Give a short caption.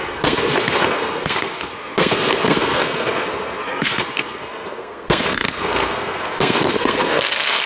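A 21-shot mixed-effect fireworks cake firing in sequence.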